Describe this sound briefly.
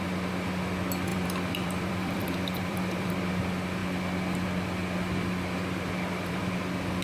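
Steady machine hum with a low drone, like a room fan or appliance motor running.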